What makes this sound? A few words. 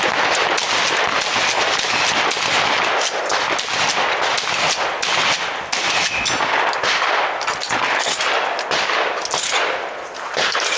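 shotgun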